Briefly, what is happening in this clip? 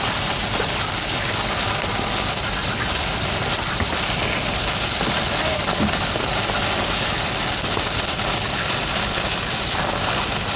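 A burning handheld sparkler fizzing and crackling.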